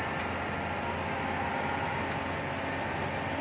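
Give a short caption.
Cabin noise of a Hino AK8 intercity bus under way on a wet road: a steady drone from its turbo-diesel engine with tyre hiss, and a thin steady whine above it.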